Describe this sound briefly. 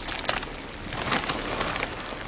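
Water bubbling in a glass saucepan over a gas flame.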